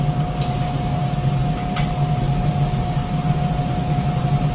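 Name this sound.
machine hum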